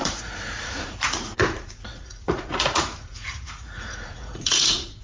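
Close handling noises: nitrile gloves being worked onto the hands, then gloved hands on the RC truck, giving scattered clicks and soft rustles with one louder, brief rustle near the end.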